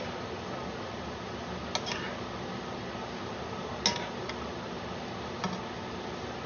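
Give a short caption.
A metal spoon stirring green beans and shrimp in a stone-coated wok, knocking against the pan in a few sharp clinks.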